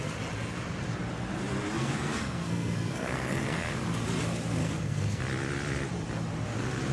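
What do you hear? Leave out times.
Many off-road dirt bike engines revving hard together as a pack climbs a rocky hill, a loud, continuous din whose pitch keeps rising and falling as riders open and close the throttle.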